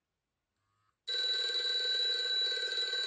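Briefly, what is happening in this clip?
A Nokia X2-01 mobile phone plays one of its built-in clock alert tones through its loudspeaker.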